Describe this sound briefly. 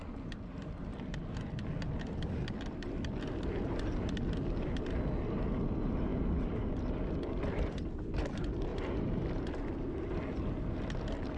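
Wind rumbling on the microphone of a mountain bike being ridden fast down a dirt trail, with knobby tyres rolling on the dirt and scattered clicks and rattles from the bike over bumps.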